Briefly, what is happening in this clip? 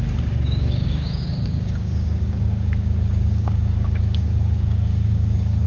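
Steady low mechanical hum of a running motor.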